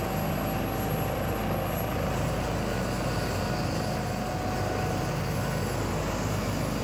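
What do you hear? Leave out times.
Airbus H135 helicopter's twin Pratt & Whitney PW206B3 turboshaft engines and main rotor running on the ground ahead of take-off.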